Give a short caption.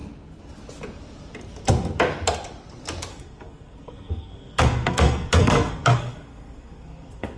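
Drawers and doors of a solid jacarandá wood sideboard being worked by hand.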